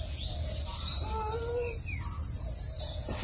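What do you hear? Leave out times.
Rural outdoor ambience with birds calling and chirping in scattered short phrases over a steady background hiss.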